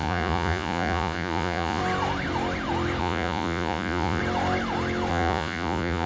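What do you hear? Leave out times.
A 2006 Ford Crown Victoria's 4.6-litre V8 held at high revs in a burnout, rear tyres spinning on the gravel, with a siren yelping over it in quick rising-and-falling sweeps.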